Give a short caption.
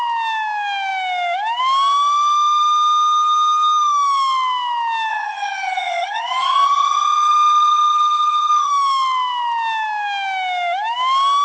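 Police siren wailing.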